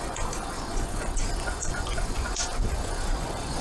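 Riding noise on a bicycle: a steady low rumble of wind and road with a handful of light, sharp ticks scattered through it, the sharpest about two and a half seconds in.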